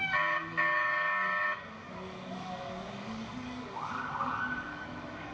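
Fire engine's siren winding down, then two loud horn blasts, a short one and one about a second long. A couple of seconds later the siren wails up twice and holds before fading, over the low running of the truck's engine.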